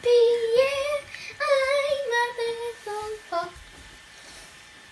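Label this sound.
child singing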